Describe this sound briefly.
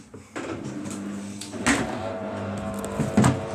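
Samsung front-loading washing machine starting its quick wash cycle: a few loud knocks and clatter.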